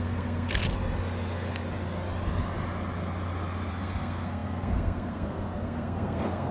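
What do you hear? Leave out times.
Diesel locomotive engines of a short freight train running as it passes, a steady low engine hum that swells and fades slowly.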